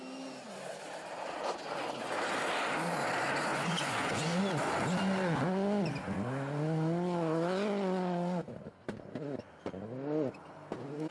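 Rally car engine revving hard, its pitch climbing and dropping again and again as the driver works the throttle and gears, over a hiss of tyres and flying snow. The sound breaks off briefly near the end and then returns.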